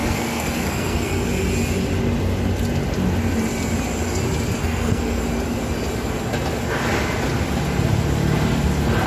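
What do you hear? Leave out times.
A steady mechanical drone with a constant low hum, unchanging in level.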